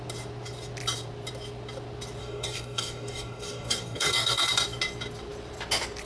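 A utensil knocking and scraping against a stainless steel saucepan as food is emptied out of it. About four seconds in comes a quick run of ringing metal taps on the pan.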